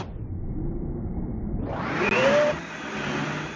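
High-powered countertop blender starting up on a jar of banana chunks: a click, then the motor running and grinding through the fruit, stepping up sharply in speed about one and a half seconds in with a rising whine.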